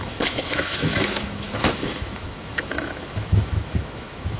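Kittens scampering and pouncing on carpet and a sofa: a few sharp clicks scattered through and soft low thumps in the second half.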